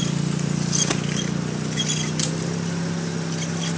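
Car engine running steadily at low speed, heard from inside the cabin as a low hum, with one sharp click about a second in.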